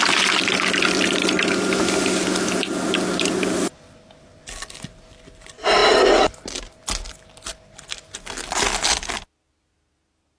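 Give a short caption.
Light taps and handling clicks.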